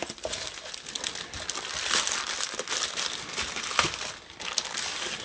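Plastic courier mailing bag crinkling and rustling as hands pull letters out of it, a continuous run of small crackles with one sharper crackle about four seconds in.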